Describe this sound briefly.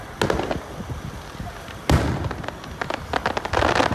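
Aerial firework shells bursting.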